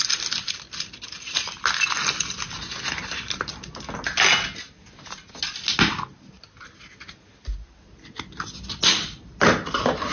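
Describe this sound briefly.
Thin foil wrappers being torn and crinkled off Kinder Surprise chocolate eggs, in stretches of rustling broken by several sharp clicks and snaps.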